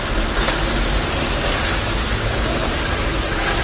einschippen von sand in schubkarre, strassenverkehr
soundmap nrw:
projekt :resonanzen - social ambiences/ listen to the people - in & outdoor nearfield recordings
gladbacherstrasse